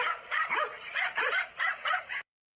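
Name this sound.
dog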